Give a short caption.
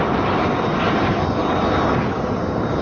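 Turbine engine of a Comp-ARF Hawk scale model jet in flight: a steady rushing sound with a faint high whine.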